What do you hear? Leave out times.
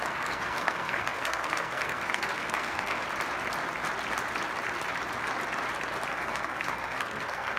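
A chamber full of people applauding: dense, steady clapping from many hands at once.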